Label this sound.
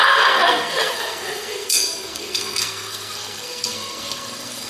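laughter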